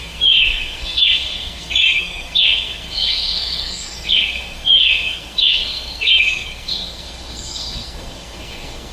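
Bird chirping: a run of short, quickly falling chirps, about one and a half a second, with a few higher notes mixed in, thinning out near the end.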